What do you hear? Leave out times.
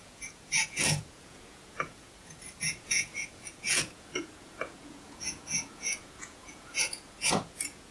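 Sharp chisel paring thin curled shavings off an ash wood stick.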